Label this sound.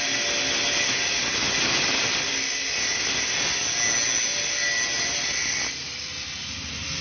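angle grinder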